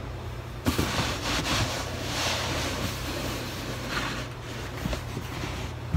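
Uneven rustling and rubbing of clothing and a balloon stuffed under a shirt and vest as it is handled, with a soft knock about six seconds in.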